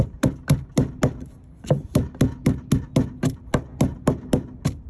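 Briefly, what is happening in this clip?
Wooden pestle pounding chili and garlic in a wooden mortar.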